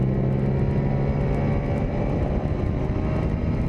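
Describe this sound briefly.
Onboard sound of a Suzuki SV race bike's V-twin engine at racing speed. The revs drop and climb again several times as the bike brakes into corners and accelerates out.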